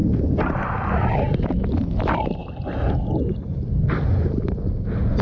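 Heavy low rumble of wind on the microphone, with water sloshing and splashing through it and several louder splashes, as from a camera out in the surf.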